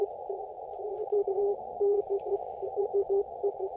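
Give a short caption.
Morse code (CW) from a ham radio transceiver: a single steady tone keyed in quick dits and dahs over the hiss of the receiver's narrow audio passband.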